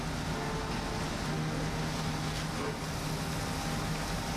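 Steady background din of a fast-food restaurant: an even rush of noise with a low hum under it, and a faint clatter about two and a half seconds in.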